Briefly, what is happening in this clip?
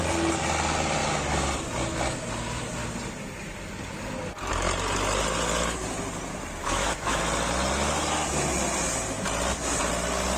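A small motor running steadily, driving a miniature model tractor that pulls a plough through sand.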